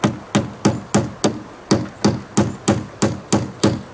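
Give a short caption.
Hammer tapping on a wooden fence post.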